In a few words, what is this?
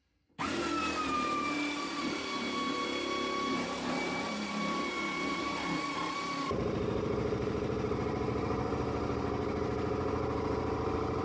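power tool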